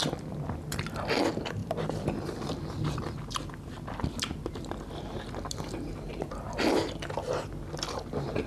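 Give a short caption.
Close-up eating sounds: biting, crunching and wet chewing of food eaten by hand, in many short sharp clicks.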